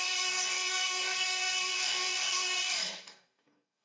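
Jaguar XJ6's XK straight-six being cranked over by its starter motor with fuel and spark disabled and the spark plugs out, a steady whine. It stops about three seconds in, the pitch falling as it spins down. This is a check for coolant blowing out of the cylinders from a failed head gasket.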